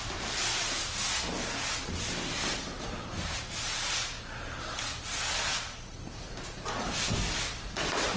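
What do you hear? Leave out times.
Applicator dragged over a fine-sanded hardwood floor to spread water-based finish: repeated hissing rubbing strokes, with a few short knocks.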